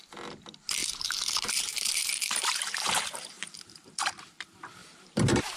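A butterfly peacock bass splashing at the water's surface as it is lowered on a lip gripper and released beside the boat, a hissing splash lasting a couple of seconds. Then a single loud thump against the boat about five seconds in.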